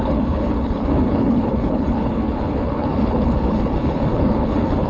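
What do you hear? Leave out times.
A car driving fast on an asphalt road: a steady, deep rumble of tyre, wind and engine noise that does not break.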